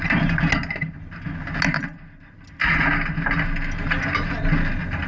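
Clicks and knocks from the in-car camera being handled against the race car's cage, then, just under two and a half seconds in, a steady rumble starts abruptly and keeps going.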